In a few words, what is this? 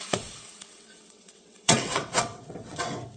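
spatula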